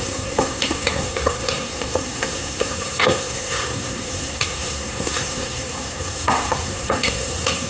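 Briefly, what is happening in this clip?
Chopped onions sizzling in hot oil in a metal pot as they sauté toward brown, stirred with a wooden spoon that knocks and scrapes against the pot.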